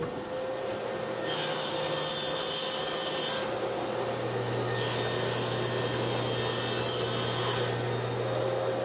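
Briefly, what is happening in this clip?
A table saw running steadily while three plywood pieces are cut in turn, each cut a long hiss over the motor's steady hum.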